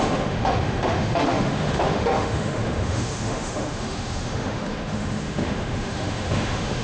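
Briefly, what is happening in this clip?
Arriving train rolling along the rails with a steady low rumble.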